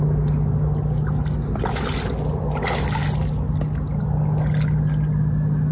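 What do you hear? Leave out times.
Crows cawing several times in short, harsh calls spaced irregularly, over a steady low hum.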